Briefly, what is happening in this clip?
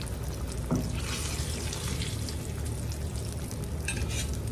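Grease sizzling steadily in a skillet around flour-crusted hamburger steaks, with a few light clicks of a metal spatula as the steaks are lifted out.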